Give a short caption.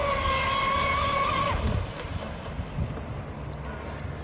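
Pro Boat Zelos 36 RC catamaran's twin brushless electric motors whining at full speed.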